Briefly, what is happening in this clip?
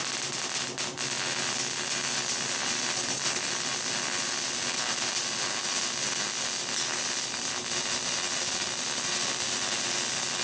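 MIG welding arc crackling and hissing steadily on a steel T-joint, with the gun weaving overlapping circles in a drag technique to bridge a gap.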